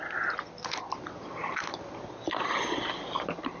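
A man chewing a raw Chinese cabbage leaf eaten straight from the plant, with irregular crisp crunches.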